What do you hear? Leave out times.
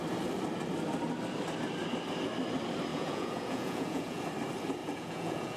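JR Kyushu 813 series electric train pulling away.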